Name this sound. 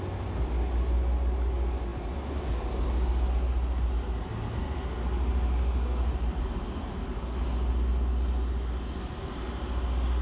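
cutting torch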